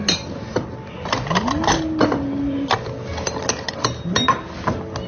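Spoon and dishes clinking and clattering as cat food is dished out onto plates, in a string of sharp knocks, with a few low drawn-out tones that rise and fall between them.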